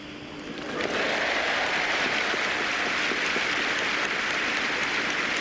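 Stadium crowd applauding a point won. The clapping breaks out about half a second in and then holds steady.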